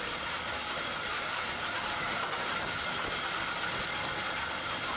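Resort tram running steadily along a paved walkway, heard from its back seat: a continuous rumble of the wheels and drivetrain with a steady whine on top.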